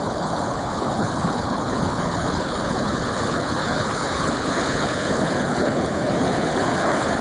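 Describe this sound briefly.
Ocean surf breaking and washing up a sandy beach: a steady rush of water that swells and eases as each wave comes in.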